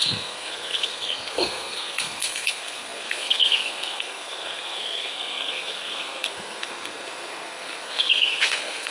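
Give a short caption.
Wild birds chirping in short calls scattered over a steady hiss of outdoor background noise, with a few sharp clicks.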